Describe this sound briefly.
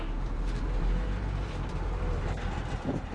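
1997 Ford LNT8000 vacuum truck running with a loud, steady low rumble.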